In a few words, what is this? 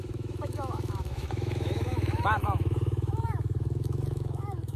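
engine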